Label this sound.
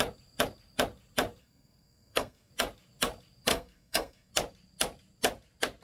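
chopping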